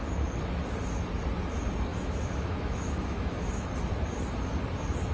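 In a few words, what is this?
insect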